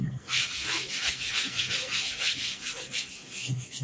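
Blackboard duster rubbing chalk off a chalkboard: faint, rapid back-and-forth wiping strokes.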